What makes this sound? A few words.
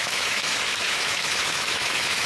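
frying food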